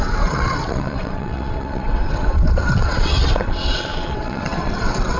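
Low wind rumble on the microphone, heaviest about two and a half seconds in, over the faint wavering whine of an RC rock crawler's electric motor and gears as it climbs the rocks.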